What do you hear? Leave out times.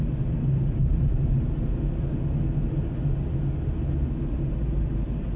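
Car driving, heard from inside the cabin.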